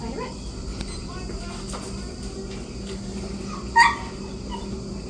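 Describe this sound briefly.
Insects chirring steadily in the background over a low steady hum.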